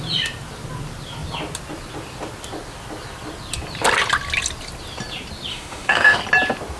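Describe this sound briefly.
Water splashing and dripping in a plastic basin as hands work small vegetables in it.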